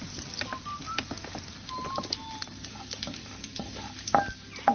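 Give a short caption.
Chopped garlic, a dried red chilli and cumin seeds sizzling and crackling in hot oil in a frying pan for a garlic tempering. A wooden spatula stirs and scrapes through them.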